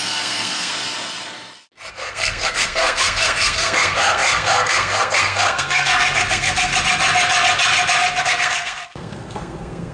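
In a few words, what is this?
grinder and file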